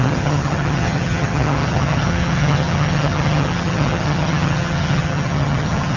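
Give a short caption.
Ford 5610 tractor's four-cylinder diesel engine running steadily at close range, pulling a feed wagon along the cattle feed passage.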